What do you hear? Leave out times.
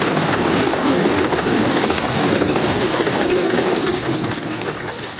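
Narrow-gauge steam train passing close by.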